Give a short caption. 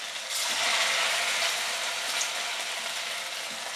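Sabudana and potato pakoda batter sizzling in hot oil on a low flame.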